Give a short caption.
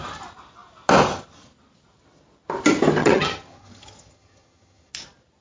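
A large knife chopping pork belly on a thick wooden chopping block.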